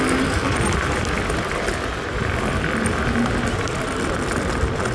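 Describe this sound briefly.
SpeedSavage S11 electric scooter riding over a paving-stone street: steady rolling noise and rattle of the tyres and frame over the stones.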